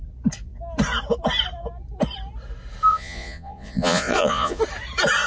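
A man coughing and clearing his throat in a string of short, sharp coughs, with a denser run about four seconds in, set off by a nasal test swab being pushed up his nose.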